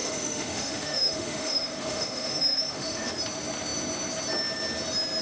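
Bakery dough moulder running: a steady mechanical drone with a constant hum, and brief high squeals coming and going.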